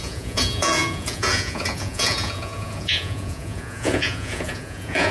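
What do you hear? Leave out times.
Metal utensil clinking and knocking against a pan of hot oil while sweet appam are deep-fried, in scattered sharp clicks.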